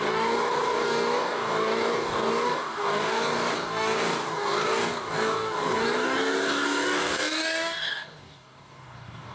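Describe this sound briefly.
Chevrolet SS's 6.2-litre V8 revved in a few quick blips.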